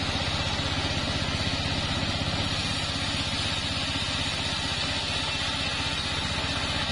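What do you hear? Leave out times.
Engine-driven mobile bandsaw mill running steadily while its blade rips a length of sengon wood.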